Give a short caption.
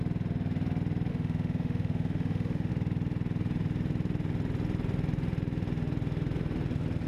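Indoor rental go-kart's small engine running hard under racing, heard close from the kart itself, with a steady low drone that dips briefly a couple of times as the driver comes off the throttle for corners.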